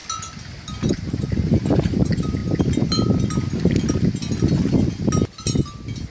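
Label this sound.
cowbell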